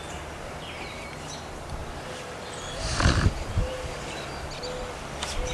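Steady low outdoor rumble, with a brief cloth rustle about three seconds in as the cotton burial flag is pulled taut and folded over the casket.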